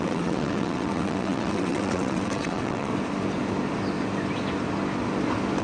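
Distant electric tram approaching along street track: a steady low hum over even street noise, with a few faint clicks.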